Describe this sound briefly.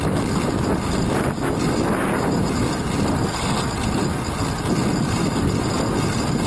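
Wind buffeting and road rumble on a handlebar-mounted GoPro Hero 2 while cycling through city traffic: a loud, steady, low rumble.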